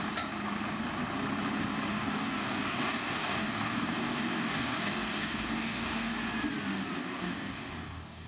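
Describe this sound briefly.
Scania 124C 420 dump truck's diesel engine running steadily while its tipper body is hydraulically raised to unload gravel.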